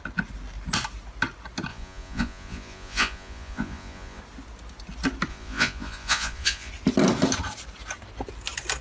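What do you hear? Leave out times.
Light metallic clicks, scrapes and small rattles of long-nose pliers and loose parts as the carbon-brush holder is worked off an Electrolux Mondo 5105 vacuum cleaner's motor.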